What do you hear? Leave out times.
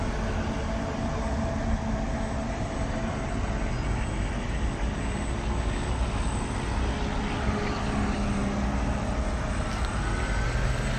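Motors and propellers of a radio-controlled 1:40 model catamaran ferry running on the water. Their hum steps up and down in pitch as the throttle changes, over a steady rushing background.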